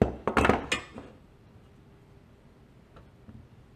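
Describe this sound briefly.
Metal measuring tools and a steel rule being handled on a wooden workbench.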